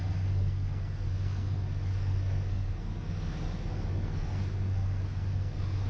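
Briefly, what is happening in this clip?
Cruiser's engine running steadily while the boat is underway at sea, a constant low drone under the rush of wind and water.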